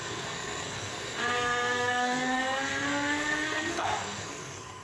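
Electric stand mixer running and mixing cookie dough, its motor whining and rising slightly in pitch from about one and a half seconds in. A single sharp clap comes about four seconds in, after which the noise fades.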